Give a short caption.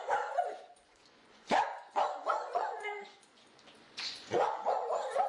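A dog barking in quick runs of sharp barks.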